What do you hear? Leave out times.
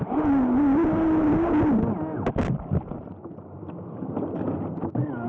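Electric jet drive of a Thrasher RC jet boat, heard from its onboard camera, whining and rising and falling in pitch with the throttle over rushing, splashing white water.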